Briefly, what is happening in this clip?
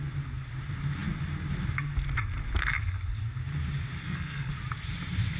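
Wind buffeting the microphone of a pole-mounted GoPro as a snowboard slides and carves over snow, a low rumble that swells and dips with the turns under a scraping hiss. Two sharp clicks cut through it.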